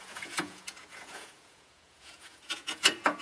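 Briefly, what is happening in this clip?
Irregular metal clicks, clinks and scraping as a rear brake caliper mounting bracket is worked into place and its bolts are started by hand.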